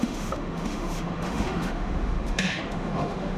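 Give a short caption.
A long-handled metal spatula stirring and folding a thick custard-and-cream trifle mixture in a large metal pot: wet squishing with irregular clicks and scrapes of metal against the pot.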